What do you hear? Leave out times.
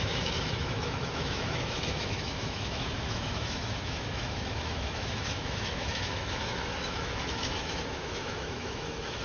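Freight train of empty stanchion flat wagons rolling past at close range.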